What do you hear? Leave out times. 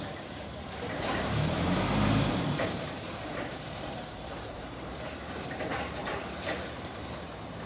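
Sawmill running while sawing a large trembesi log: a steady mechanical drone with rumbling that swells louder and falls back several times.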